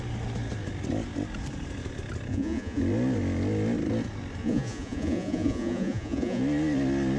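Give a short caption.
Dirt bike engine being ridden hard, its pitch climbing and falling over and over with the throttle.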